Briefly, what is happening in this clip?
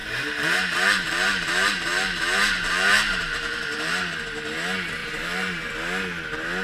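Ski-Doo snowmobile engine running as the sled rides across snow.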